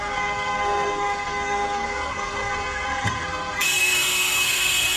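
Several car horns held in long steady blasts, overlapping, from a slow-moving car convoy. About four seconds in, a louder hiss with a high steady tone suddenly cuts in.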